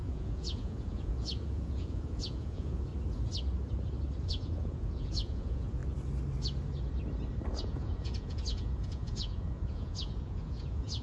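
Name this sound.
bird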